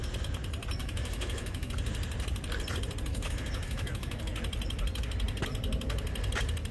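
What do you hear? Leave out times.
Rapid, even ratchet-like clicking over a steady low rumble, with a few louder sharp clicks.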